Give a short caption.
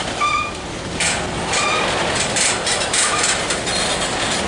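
Freight train cars (covered hoppers, tank cars, steel coil cars) rolling past close by: a steady rumble of steel wheels on rail with clicking over the rail joints.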